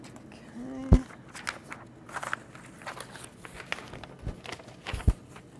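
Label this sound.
handling noise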